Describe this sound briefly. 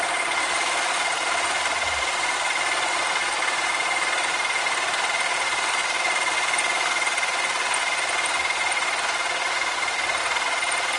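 Milling machine running with a T-slot cutter cutting a slot in a metal block.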